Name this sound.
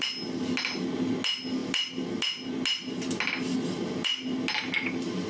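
hammer on anvil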